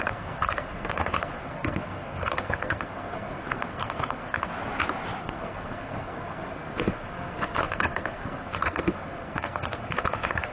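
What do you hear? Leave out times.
Fast typing on a compact mechanical keyboard: a dense run of key clacks.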